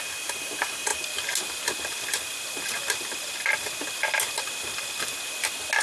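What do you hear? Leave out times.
Small Phillips screwdriver turning a tiny MP01 screw into a plastic model panel.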